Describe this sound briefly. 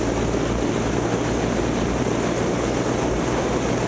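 Kid kart's small two-stroke engine running hard during a race.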